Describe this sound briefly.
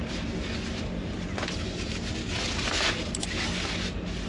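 Steady low hum of the Ogasawara Maru ferry's machinery.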